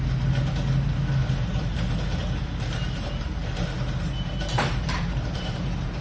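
Steady low background hum, broken about four and a half seconds in by a sharp click and a smaller one just after it: metal pliers set down on a glass counter top while steel wire is being bent.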